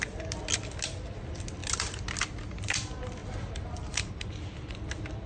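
Rubber bands being stretched and let go around a smartphone by gloved hands, clamping its glued back cover: scattered light clicks and snaps, about two a second at most.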